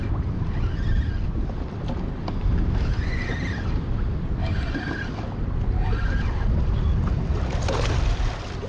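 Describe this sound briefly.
Steady wind rumble on the microphone over choppy water, with the intermittent whir of a Daiwa BG MQ spinning reel being cranked against a hooked snook.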